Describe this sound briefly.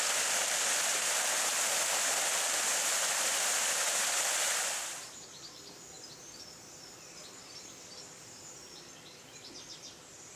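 Water jets of a multi-jet park fountain splashing steadily into the basin.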